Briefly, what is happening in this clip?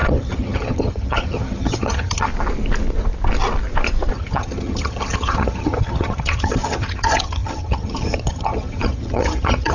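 Close-miked eating sounds: a person chewing mouthfuls of Chapagetti black-bean-sauce instant noodles, with many small, irregular wet mouth clicks and the odd tap and scrape of wooden chopsticks on the ceramic spoon and plate.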